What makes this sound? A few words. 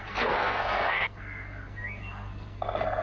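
wading splashes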